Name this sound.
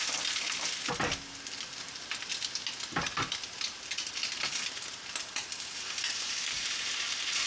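frying food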